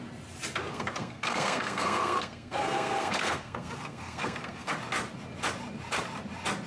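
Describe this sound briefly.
HP OfficeJet Pro 8135e inkjet printer printing a page.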